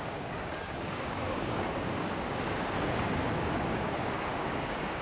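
Ocean surf: a steady rush of waves.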